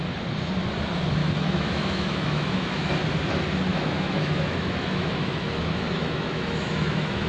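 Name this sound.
traffic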